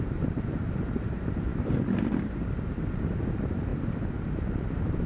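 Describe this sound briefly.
Car engine idling, heard inside the cabin as a steady low rumble.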